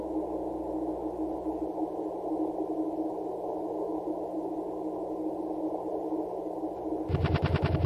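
A steady, muffled low ambient drone with a constant hum, from the film's soundtrack, under a tense dark scene. Near the end, a loud rapid stutter of about a dozen sharp pulses in roughly a second cuts in.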